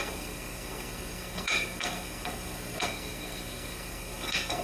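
Metal clinks of a wrench turning a nut on a furnace element's lead-wire connector while vise grips hold the bolt head: about six sharp clicks at uneven intervals.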